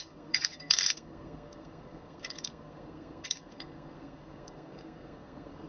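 Metal clinks and clicks from a chrome right-angle drill adapter and its bit being handled: a quick run of sharp clinks in the first second, two more about two and a half and three and a half seconds in, then a few faint ticks.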